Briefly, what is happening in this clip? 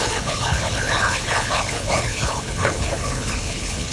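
Garlic and butter sizzling in a non-stick frying pan while a wooden spatula stirs and scrapes through them.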